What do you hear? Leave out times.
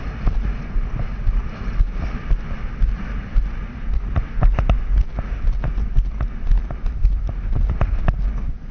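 A horse galloping on a cross-country course, recorded from the rider's helmet camera: heavy wind buffeting on the microphone over the horse's hoofbeats.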